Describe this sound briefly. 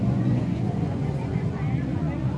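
Busy street ambience: a steady rumble of passing traffic under overlapping voices of people chatting around the sidewalk food stalls.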